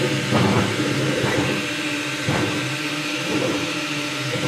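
FLSUN T1 delta 3D printer printing. Its stepper motors drive the print head around and are fairly noisy, with uneven surges about once a second over a steady hum.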